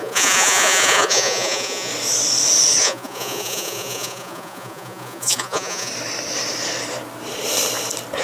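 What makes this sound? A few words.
breathing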